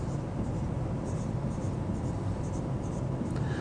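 Marker pen writing on a whiteboard: short, faint strokes as small circles are drawn, a few between one and two seconds in and again near the end, over a low steady room hum.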